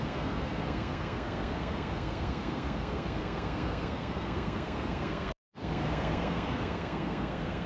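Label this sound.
waterfall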